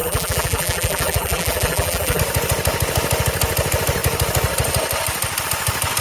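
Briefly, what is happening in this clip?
Engine of an old 1970s chopper motorcycle running steadily, with fast, even firing pulses.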